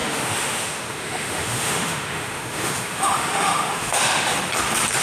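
Ice hockey play at rinkside: a steady hiss of skates on the ice, with a sharp knock about three and a half seconds in and a few lighter clicks after it, typical of puck and stick contact.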